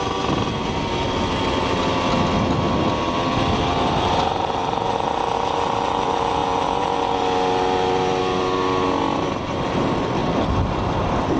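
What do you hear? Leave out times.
Small motorcycle engine running under way, its pitch falling and climbing several times as the rider works the throttle and gears, with wind noise on the microphone.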